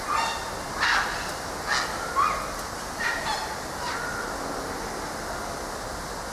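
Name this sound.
monkey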